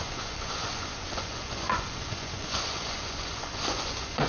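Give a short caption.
Bubble wrap being handled and unwrapped: scattered soft crinkles and rustles.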